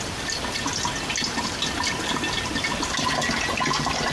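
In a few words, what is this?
water dripping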